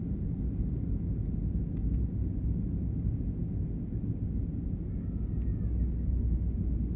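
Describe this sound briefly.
Steady low rumble of jet engines and rushing air inside an airliner's cabin on approach.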